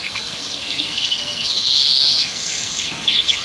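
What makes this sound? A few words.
horse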